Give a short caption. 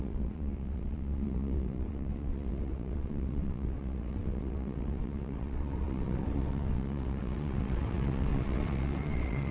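Renfe Civia electric commuter train running through an enclosed underground station: a continuous rumble of wheels on rail.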